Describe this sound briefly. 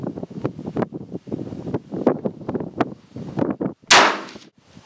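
Sig Sauer 516 gas-piston rifle in 5.56 firing four single shots in slow aimed fire, each a sharp, very loud crack with a short ringing tail.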